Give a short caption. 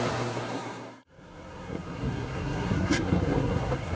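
Case IH 1455 XL's six-cylinder diesel running hard through its straight stainless exhaust stack while pulling a deep-set subsoiler.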